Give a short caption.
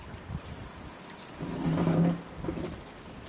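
Light jingling and clicking from a feather-wand cat toy being played with.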